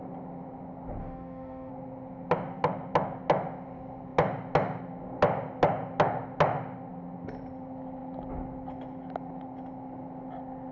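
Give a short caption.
Metal lathe running with a steady hum while a welded automatic-transmission torque converter shell is knocked apart.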